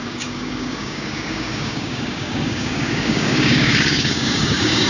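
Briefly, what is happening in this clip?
Steady engine-like running sound, typical of a vehicle engine.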